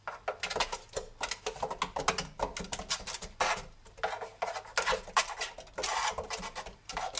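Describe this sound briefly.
Cat running in a homemade 95 cm cat exercise wheel.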